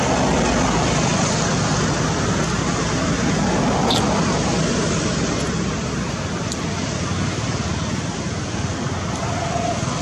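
A steady, loud wash of outdoor background noise, with a couple of brief high chirps around the middle; it cuts off abruptly shortly before the end.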